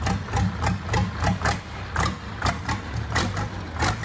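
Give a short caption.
MAN D0826 inline-six diesel, freshly rebuilt, running on an engine stand.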